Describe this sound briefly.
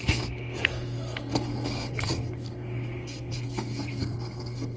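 Felt-tip marker scribbling on paper in faint scratchy strokes, with a few light ticks as the tip meets the page.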